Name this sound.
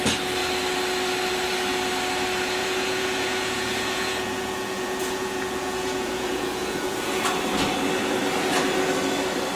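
CNC lathe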